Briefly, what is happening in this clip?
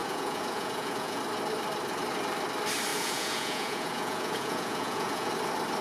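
Diesel-electric 0-6-0 shunting locomotive running.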